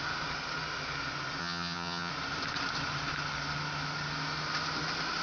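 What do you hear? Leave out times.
Nissan Skyline's engine running hard on a race track, heard from inside the cabin over steady road and wind noise.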